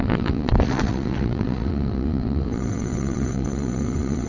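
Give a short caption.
VHS video recorder running with its cover off, playing a tape wound on large open reels: a steady hum from the transport and head-drum motors, with scattered clicks and knocks.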